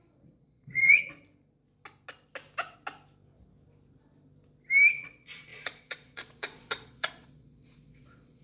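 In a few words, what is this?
parakeet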